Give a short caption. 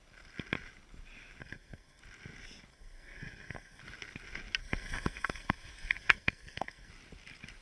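Skis hissing and scraping over snow on a descent, with scattered sharp clicks and knocks.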